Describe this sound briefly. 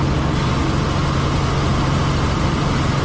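Helicopter engine and rotor noise: a loud steady drone with a strong low hum.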